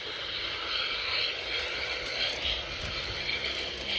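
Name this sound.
model train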